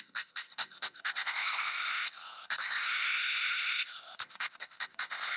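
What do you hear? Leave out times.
Breathy animal panting and hissing.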